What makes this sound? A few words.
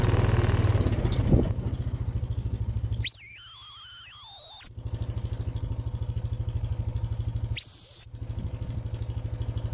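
quad bike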